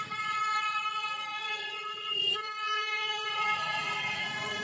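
Vehicle horn held down in two long steady blasts, the first breaking off about two and a half seconds in, over the low hum of street traffic.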